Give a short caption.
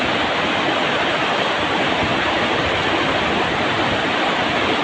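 Waterfall pouring over rock ledges into a pool: a steady, dense rush of falling water.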